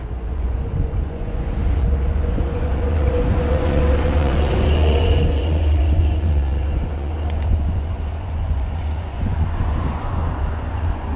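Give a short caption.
Steady low rumble of wind and road noise on a moving e-bike's camera microphone.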